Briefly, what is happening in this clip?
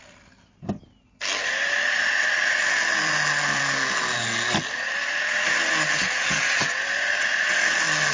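Angle grinder with a cutting disc running steadily as it cuts through the GRP (fibreglass) of a lifeboat's deck, with a constant high whine.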